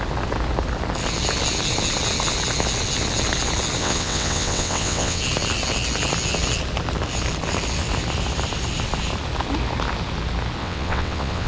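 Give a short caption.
Steady heavy rain.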